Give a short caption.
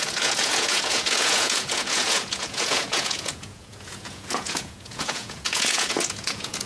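Clear plastic bags crinkling and rustling as a garment is handled and packed, with a few sharp crackles.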